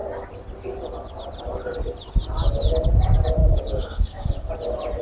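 Chicks peeping over and over in short high calls, with lower calls from the mother hen. A low rumble, loudest from about two to four seconds in, lies under the calls.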